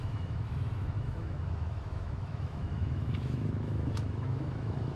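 Steady low rumble of wind buffeting an outdoor camera microphone, with a couple of light clicks near the end.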